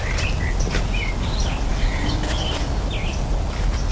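Birds chirping in short, scattered calls over a steady low outdoor rumble.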